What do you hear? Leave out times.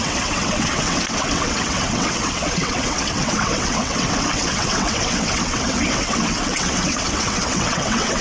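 Small stream trickling over stones, faint and steady.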